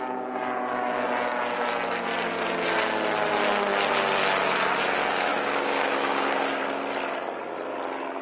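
Aero L-39 Albatros jet trainers flying a low pass, their turbofan engines whining loudly with a rushing noise, the pitch sinking slightly as they go by. The sound cuts off suddenly near the end.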